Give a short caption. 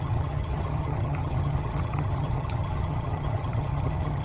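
Diesel engine of a Volvo VNL780 semi truck idling steadily, heard from inside the cab.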